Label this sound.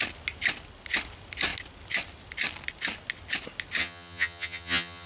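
ferro rod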